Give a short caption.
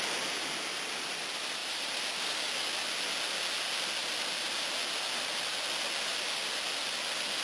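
Mountain waterfall swollen with peak snowmelt runoff, whitewater pouring down rock in a steady, unbroken rush.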